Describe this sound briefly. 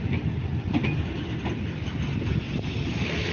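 Loaded freight flatcars rolling past on the track.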